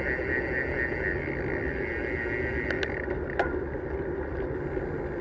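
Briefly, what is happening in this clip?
Steady wind and tyre rumble from a camera mounted on a moving road bicycle.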